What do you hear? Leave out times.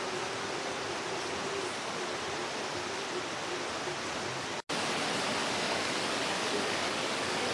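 Rushing water of a waterfall and river.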